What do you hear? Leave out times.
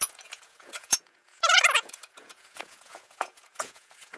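Steel bench vise being worked to clamp small hardened rebar slivers: rapid metallic clicking and rattling of the handle and jaws.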